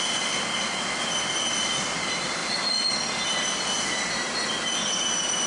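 Wheels of slowly rolling passenger train coaches squealing on the rails: several thin, high-pitched tones held over a steady rumble.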